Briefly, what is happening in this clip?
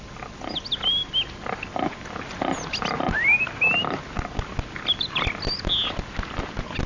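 Pigs rooting through ground litter: many short crackling and rustling noises. Birds chirp in short high calls throughout.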